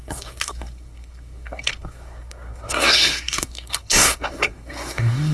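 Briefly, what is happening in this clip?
Close-miked eating: crunchy bites and chewing, in a string of loud bursts between many small wet mouth clicks.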